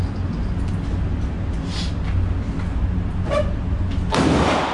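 A single pistol shot about four seconds in, with a short echo trailing off, over a steady low hum; a couple of faint clicks come before it.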